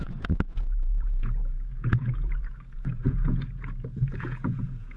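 Knocks and clunks of fishing rods and gear being handled in a small fibreglass boat, sharpest right at the start, over a low steady hum and water noise.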